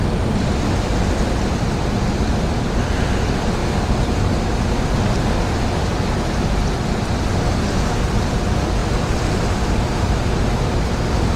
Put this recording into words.
Egrets, Grey Herons and Cormorants gather at safe perches at the foot of Uiam hydroelectric dam...overlapping sounds of 1. the electricity distribution lines 2. water flow through the dam 3. bird calls and even the sound of their wing beats slapping the surface of the river as they take flight...